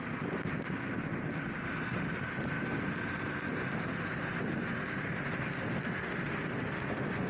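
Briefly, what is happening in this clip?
A riding motorcycle with wind rushing over the microphone and a steady rush of road noise. Underneath, the Kawasaki KLE 250's single-cylinder engine runs at a steady speed, with a faint whine that drifts slightly in pitch.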